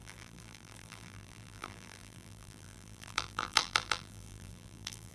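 Crumpled newspaper on a papier-mâché fish crinkling in a quick cluster of five or six crackles a little past the middle as it is handled, with a few faint single rustles around it over quiet room tone.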